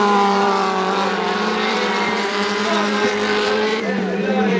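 Small dirt-track speedway race cars' engines running at high revs as the cars pass in a pack, the engine note sagging slightly and climbing again.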